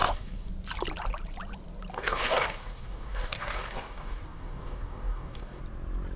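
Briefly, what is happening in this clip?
Bare feet wading into shallow water.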